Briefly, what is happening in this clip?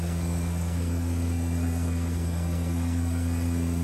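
Steady drone of a DHC-6-300 Twin Otter's two PT6A-27 turboprop engines and propellers heard from inside the cockpit in flight, a deep, even hum with a few steady tones.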